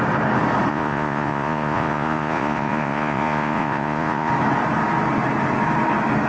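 Wells Wellcutt secondary stone saw's large water-cooled circular blade cutting through a stone block: a steady grinding rush over a low, even machine hum.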